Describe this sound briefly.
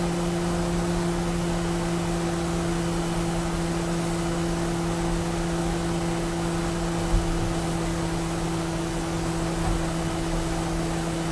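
Steady electrical hum with two strong tones, typical of a small electric device running, with a few faint soft knocks here and there.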